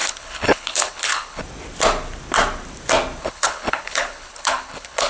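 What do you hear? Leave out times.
Glassy slime squished and poked by hand, giving short sticky crackling pops.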